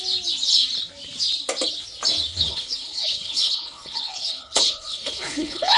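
Small birds chirping over and over, with a few sharp clicks and some lower gliding calls, the loudest near the end.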